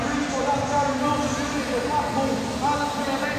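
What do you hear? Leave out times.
An announcer's commentary over a public-address system, echoing in a large indoor hall, with a background of arena noise.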